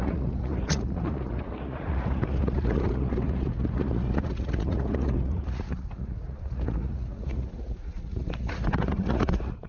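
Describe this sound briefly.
Wind buffeting an action camera's microphone over the steady rumble and rattle of a mountain bike running fast down a dirt singletrack, with several sharp knocks from bumps in the trail.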